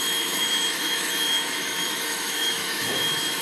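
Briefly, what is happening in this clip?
Dog grooming dryer running steadily: a constant rush of blown air with a steady high whine.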